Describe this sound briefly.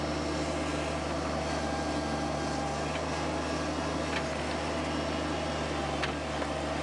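Bobcat MT100 mini skid steer's engine running steadily while it powers a hydraulic log splitter, with red oak cracking and splitting under the wedge and a few sharp clicks.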